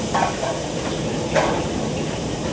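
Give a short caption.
Cashews and corn sizzling as they stir-fry in a large wok, a steady hiss, with a metal ladle scraping against the wok a few times.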